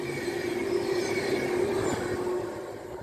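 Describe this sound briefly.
Express passenger train running through the station at speed. It builds to a loud rush with a steady hum and a higher whine.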